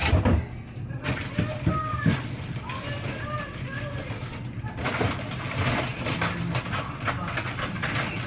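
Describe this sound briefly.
A plastic bag crinkling and rustling as frozen chicken wings are handled.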